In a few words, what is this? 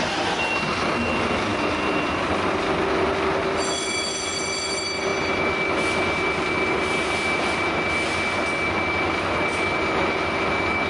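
fire engine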